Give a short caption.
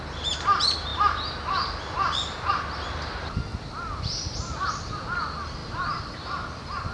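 Birds calling over and over in trees.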